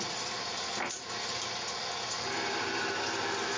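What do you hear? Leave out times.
Hardinge HXL CNC lathe running a turning and parting-off cycle with coolant flowing: a steady machine noise.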